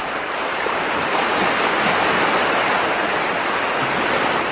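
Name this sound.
ocean waves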